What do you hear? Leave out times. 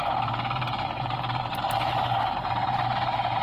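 Jolly Roger Rescue Helicopter kiddie ride running: a steady low hum under a continuous, noisy engine-like drone.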